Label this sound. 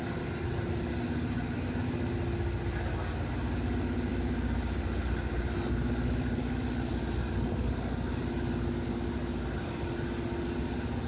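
ship engine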